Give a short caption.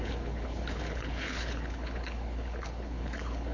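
A person chewing a mouthful of burger: soft, scattered mouth clicks over a steady low hum.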